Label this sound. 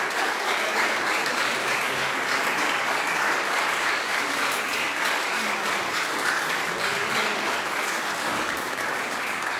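applause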